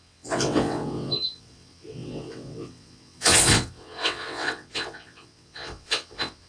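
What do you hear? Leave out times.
A badminton racket being strung with BG80 string on a stringing machine: sharp clicks and snaps of the clamps and string alternate with spells of low mechanical humming from the tensioning.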